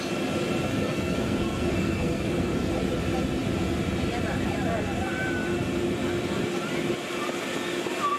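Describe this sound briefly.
Steady machinery drone inside a tourist submarine's passenger cabin, with a few held hum tones over a constant rumble.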